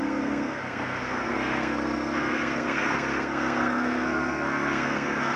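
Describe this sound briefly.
Suzuki DR650's single-cylinder four-stroke engine running under way, its pitch rising and falling with the throttle.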